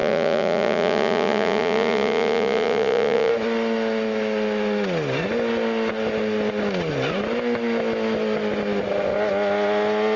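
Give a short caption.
2018 Yamaha YZF-R6's inline-four engine through a Yoshimura full exhaust system, under way: revs climb.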